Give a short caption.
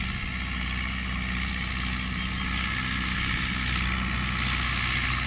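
John Deere 2850 tractor's diesel engine running steadily under load while it pulls an offset disc harrow through the soil.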